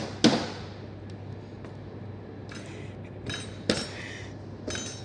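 Kitchen knives chopping dried jackfruit seed pieces on plastic cutting boards: irregular sharp knocks, three quick ones at the start, a pause of about two seconds, then more spaced knocks with a quick pair near the end.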